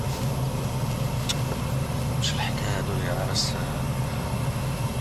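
Steady low rumble of a car engine idling, heard from inside the cabin, under some quiet speech.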